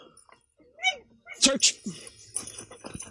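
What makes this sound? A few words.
dog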